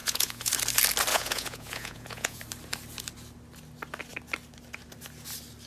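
Paper rustling and crinkling as sheets of paper labels are leafed through and handled, busiest for about the first two seconds, then a few scattered light rustles and ticks.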